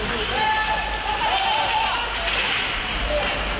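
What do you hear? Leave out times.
Voices shouting and calling across an ice hockey rink during play, with scattered short clacks of sticks and puck.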